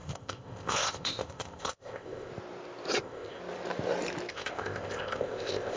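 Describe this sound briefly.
Mukbang eating sounds: crunchy bites and chewing, with dishes and utensils clinking at irregular moments.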